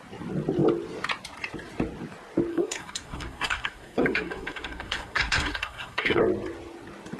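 Hard 3D-printed plastic parts clacking and knocking as they are handled, fitted together and set down on a tabletop: a run of irregular sharp clicks and taps, a few with a short hollow ring.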